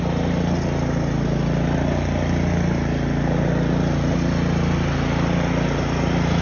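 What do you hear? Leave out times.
DR Field & Brush Mower's engine running steadily under load.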